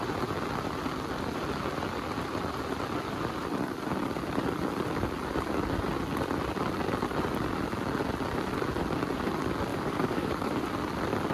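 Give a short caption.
Heavy rain falling steadily, an even, unbroken hiss of rain on surfaces.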